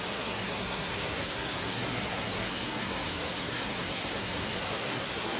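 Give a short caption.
Waterfall pouring into a rock pool: a steady, unbroken rush of falling water.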